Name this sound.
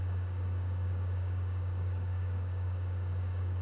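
hum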